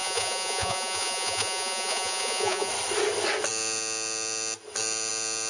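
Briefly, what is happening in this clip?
Piezo jetting valve of an automatic dispenser buzzing steadily while jetting liquid underfill under BGA and LGA chip packages.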